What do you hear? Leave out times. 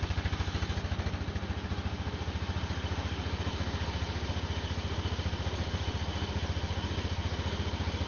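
Sawmill band saw running steadily with a constant low hum while it rips a mango log fed through on the carriage.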